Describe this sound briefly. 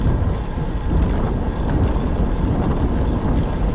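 Wind buffeting the action camera's microphone while riding a road bicycle.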